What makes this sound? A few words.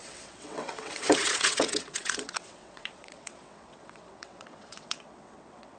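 crinkling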